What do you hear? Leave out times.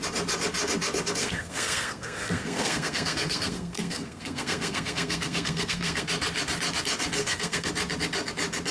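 Sandpaper rubbed by hand over carved wooden leaves in quick, even back-and-forth strokes.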